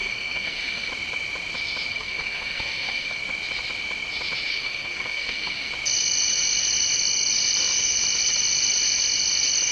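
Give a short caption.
Night insect chorus: many insects singing at once as a steady, shrill, continuous trilling at a few high pitches.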